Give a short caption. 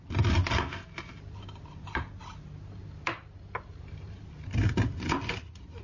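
Kitchen knife chopping onion and broccoli on a cutting board: irregular sharp knocks of the blade hitting the board, some in quick runs, between softer slicing and scraping strokes.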